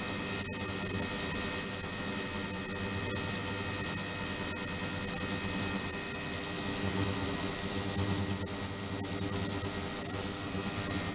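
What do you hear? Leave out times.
Ultrasonic cleaning tank's submerged transducer running in water: a steady hiss and hum with a thin, constant high-pitched whine above it.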